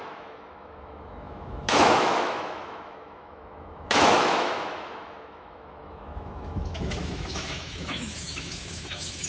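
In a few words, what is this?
gun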